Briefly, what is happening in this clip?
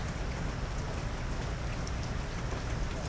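Steady rain falling, an even dense hiss of drops hitting a surface.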